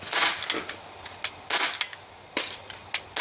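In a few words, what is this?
BB pistol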